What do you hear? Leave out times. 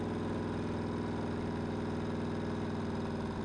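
Chopper-style motorcycle engine running steadily while cruising, heard from on the bike.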